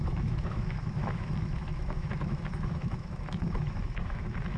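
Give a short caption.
Steady low rumble of wind on the microphone mixed with an e-mountain bike's tyres rolling over a gravel track, with scattered small clicks and rattles.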